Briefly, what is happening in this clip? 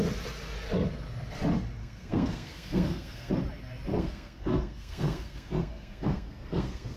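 Small steam tank locomotive pulling away from a standstill.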